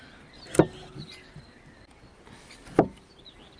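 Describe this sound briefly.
Kitchen knife chopping cucumber on a thick wooden tree-trunk chopping board.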